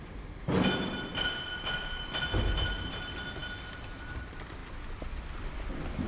kunst beim bau, friedrichshain berlin
Berlin, Germany